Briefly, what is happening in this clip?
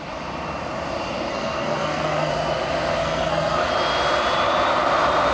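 Boeing 737-800's twin CFM56-7B turbofans spooling up.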